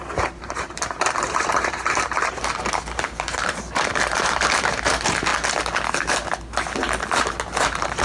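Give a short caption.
Cardboard box of cornstarch and its paper inner lining being handled and opened.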